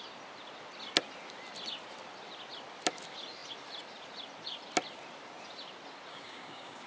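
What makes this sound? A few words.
knife chopping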